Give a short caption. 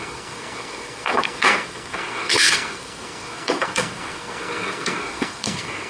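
Screws and hand tools being handled while a screw is hand-tightened with a screwdriver: scattered light clicks and small metallic knocks, a few sharper ones, over a quiet background.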